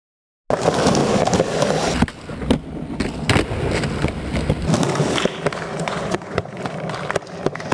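Skateboard wheels rolling over concrete, with sharp clacks of the board hitting the ground, starting about half a second in after a moment of silence.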